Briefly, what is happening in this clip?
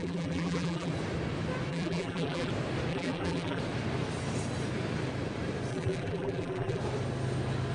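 A train of loaded covered hopper cars rolling past with a steady rumble of wheels on rail and many small clicks.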